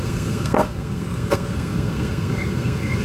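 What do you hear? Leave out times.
Small metal parts handled on a cardboard-covered surface.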